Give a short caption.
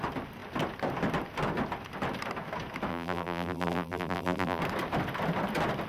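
Heavy hailstorm: hailstones clattering down in a dense, unbroken rattle of impacts over the hiss of rain.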